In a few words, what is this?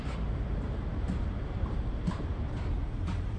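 footsteps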